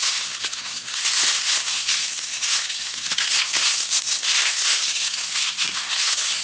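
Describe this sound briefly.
Food frying in hot oil in a pan: a steady sizzle thick with small crackles and pops.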